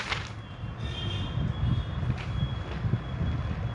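Steady low background rumble, with a faint, thin, high-pitched tone held for about two and a half seconds and a short hiss just after the start.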